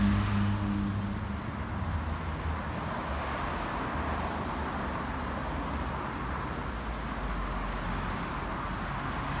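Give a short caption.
City road traffic passing: the steady rumble of car and truck engines and tyre noise.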